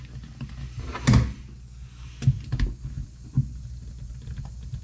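Cedar birdhouse pieces and a tool being handled on a workbench: one sharp knock about a second in, then a few lighter clicks and taps.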